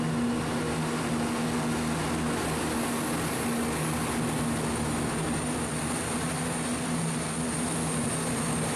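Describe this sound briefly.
Class 170 Turbostar diesel multiple unit's underfloor diesel engines running with a steady drone and a thin high whine.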